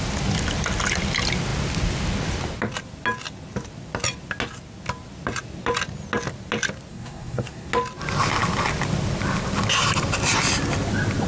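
Water poured onto gypsum powder in a glass plate, then a spoon stirring the wet plaster, clinking sharply against the glass about a dozen times over some five seconds, followed by softer wet scraping of the paste.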